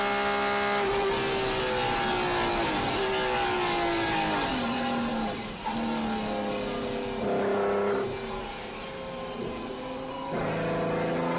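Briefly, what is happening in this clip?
BMW M1 race car's straight-six engine heard from inside the cockpit, running at high revs.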